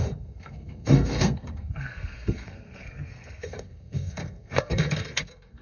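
Dry scraping and rubbing from the stuck door window glass of an old pickup truck, grinding in its dried-out channel as it is worked, followed by lighter scuffing noises.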